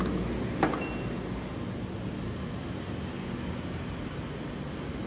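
Steady low hum and hiss of background machinery, with one sharp click about half a second in.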